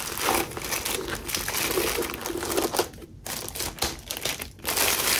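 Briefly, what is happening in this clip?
Clear plastic wrapping crinkling and rustling in irregular bursts as the packaged desk lamp parts are handled and pulled from their foam insert.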